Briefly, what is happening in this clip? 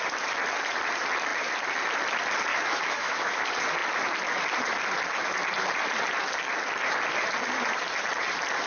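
Audience applauding steadily after a percussion ensemble's performance, a dense, even clapping from a full hall.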